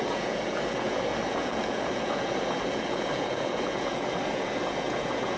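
Water boiling hard in a large aluminium pot of cocoyam corms: a steady bubbling rush. The cocoyam is being boiled soft for pounding.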